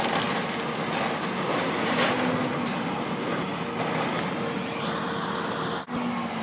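Diesel engine of a John Deere tracked excavator running under load as its arm tears into a timber building, with the cracking and crunching of wood and debris. There is a brighter crash about two seconds in.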